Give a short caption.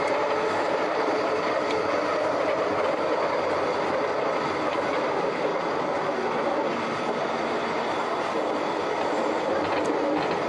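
Scarborough RT train running on its line: a loud, steady rolling noise with a strong hum.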